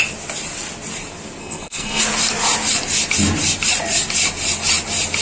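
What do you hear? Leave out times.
Wooden rolling pin rolling out a stuffed paratha on a floured rolling board.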